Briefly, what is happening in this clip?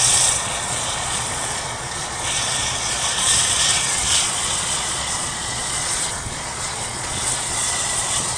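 Hoppe's No. 9 solvent burning around a red-hot muzzle brake in a glass dish: a loud hissing sizzle with surging flame noise.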